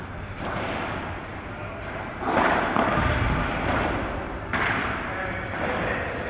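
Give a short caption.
Padel ball struck by solid padel rackets in a rally, with bounces off the court and glass walls.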